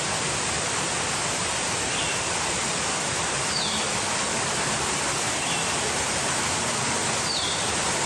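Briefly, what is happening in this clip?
Steady rush of a creek flowing over rocks.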